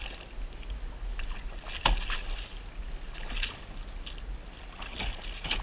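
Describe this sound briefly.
A small striped bass being landed at the side of a kayak.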